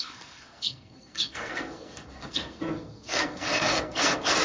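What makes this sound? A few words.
woodworking tool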